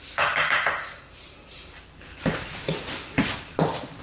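A utensil knocking and scraping against a stainless steel mixing bowl as tuna salad is mixed: a cluster of clicks in the first second, then a few sharp, separate knocks in the second half.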